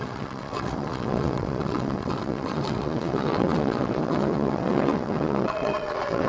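Wind buffeting the camera microphone: a rough, steady low rumble. About five and a half seconds in, a short faint tone falls in pitch.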